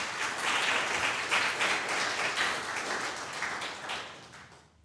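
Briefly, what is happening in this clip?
Congregation applauding.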